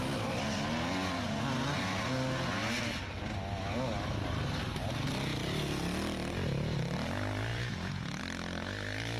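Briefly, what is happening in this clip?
Several dirt bike engines revving hard, their pitches rising and falling and overlapping as the bikes climb a steep, loose dirt hill.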